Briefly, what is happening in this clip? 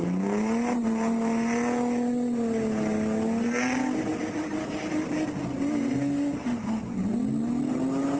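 Drift car's engine revving hard, its pitch sweeping up and down again and again as the throttle is worked while the car slides around the wet tarmac.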